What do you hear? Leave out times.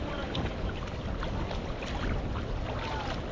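Wind buffeting the microphone, with sea water lapping and splashing against a camera held at the water's surface.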